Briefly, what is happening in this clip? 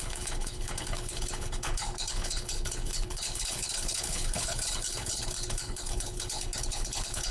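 Wire whisk stirring a thick, thickening cream-soup base in a stainless steel saucepan: a steady run of rapid scraping and clicking as the wires sweep the bottom and sides of the pot to keep it from burning on the bottom. A low steady hum runs underneath.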